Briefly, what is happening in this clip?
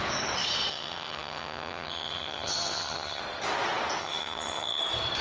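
Basketball play on a gym court: sneakers squeaking on the floor in many short high squeaks, with the ball bouncing.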